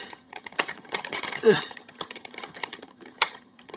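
Light, irregular clicks and crinkles of a plastic blister pack as the ties and tabs holding an action figure are pried at with a small hand tool, with a sharper click near the end.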